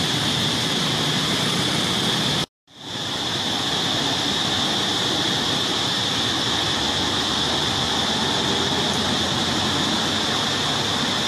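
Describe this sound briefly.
Steady, shrill insect chorus, a continuous high-pitched drone held at one pitch, under a general hiss of outdoor ambience.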